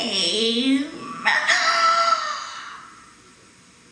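A woman's voice singing a wordless, swooping chant, ending in a long held high note that fades away about three seconds in.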